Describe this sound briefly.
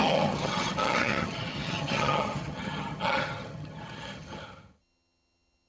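A man's ragged, sobbing breaths.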